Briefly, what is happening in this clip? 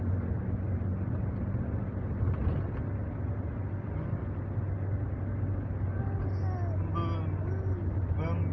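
Steady low drone of a Toyota car's engine and tyre noise heard inside the cabin while driving.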